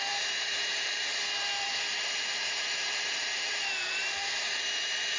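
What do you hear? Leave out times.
Rotating hot-air styling brush running: a steady motor whine whose pitch steps up and down several times.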